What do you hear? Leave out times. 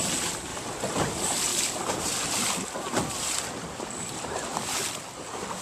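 Wind on the microphone over choppy water, with water splashing and lapping in irregular surges.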